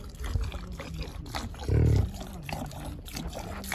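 Yak being milked by hand: jets of milk squirting into a wooden pail in quick spurts, a few a second. A short low grunt about two seconds in is the loudest sound.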